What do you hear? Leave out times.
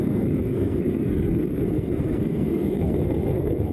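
Wind rushing and buffeting over the onboard camera's microphone as a foam FPV wing flies.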